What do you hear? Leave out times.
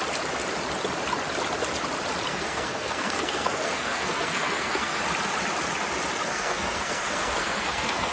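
A shallow, rocky stream rushing and babbling steadily.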